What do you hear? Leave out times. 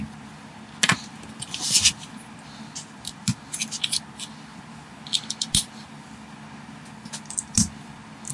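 Plastic LEGO bricks and plates clicking and snapping together as they are pressed onto each other and handled.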